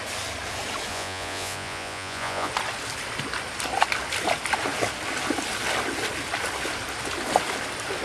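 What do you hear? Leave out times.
Shallow stream water running steadily.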